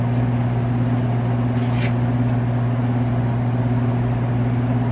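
A steady, low electrical hum, with a short hiss about two seconds in and a fainter one just after.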